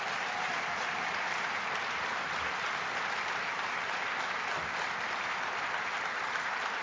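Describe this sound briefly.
Large seated audience applauding.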